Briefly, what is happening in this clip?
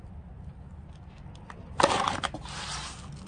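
Plastic bag of potting soil crinkling and rustling as it is handled and the soil is poured out. A few light clicks and a sharp knock come first.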